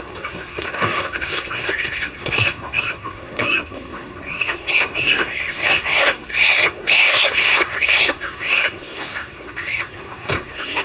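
Hens calling in a series of short calls, loudest in a cluster about six and a half seconds in.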